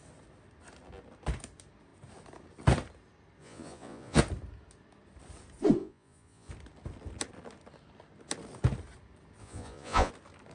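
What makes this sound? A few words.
packaging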